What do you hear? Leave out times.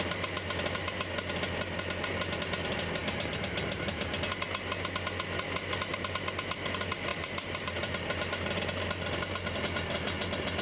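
250cc two-stroke racing kart engines idling on the grid, a loud steady buzz with a few short rises in revs.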